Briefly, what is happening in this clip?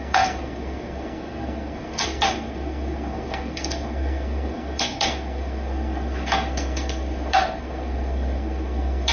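Hand tools clicking against metal while the oil scavenge pumps are fastened to a Porsche Cayman S engine's cylinder head.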